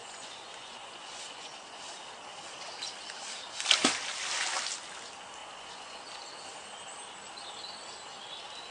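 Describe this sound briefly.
Steady outdoor background noise with small birds chirping on and off.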